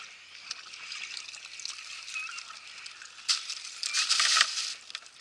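Seawater splashing and trickling as a mesh trap is handled at the water's edge, with small knocks. The splashing grows louder from a little before three and a half seconds in.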